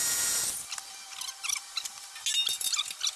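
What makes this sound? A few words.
drill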